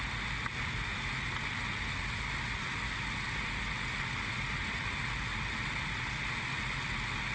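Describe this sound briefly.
Steady rush of air and engine noise from a weight-shift ultralight trike in flight, with wind buffeting the microphone.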